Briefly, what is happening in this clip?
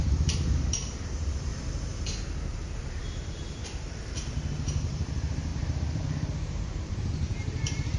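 Low rumble of street traffic that swells and fades.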